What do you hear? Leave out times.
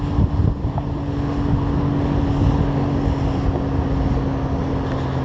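Evinrude 70 two-stroke outboard motor driving a tri-hull boat at speed through chop.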